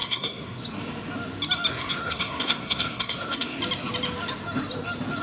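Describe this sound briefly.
Animal calls.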